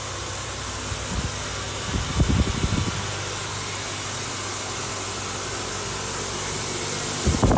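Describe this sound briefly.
Canning three-phase industrial polishing machine running at full speed: a steady motor hum with an airy hiss from the spinning polishing mops.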